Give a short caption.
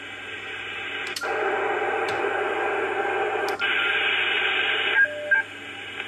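Kenwood TS-590 HF transceiver's receiver hiss in upper sideband, heard through its speaker as it switches from the 15 m to the 12 m band. There are sharp clicks as keys are pressed and the band changes.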